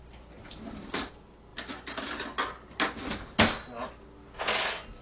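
Cutlery clinking and scraping against a plate and the cheesecake dish as a slice of cheesecake is cut and served: a sharp clink about half a second in, then a run of short scrapes and knocks, and one longer scrape near the end.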